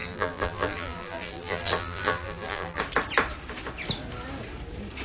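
Birds calling in a quick series of short, clucking calls.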